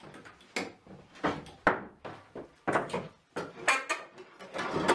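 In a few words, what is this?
hammer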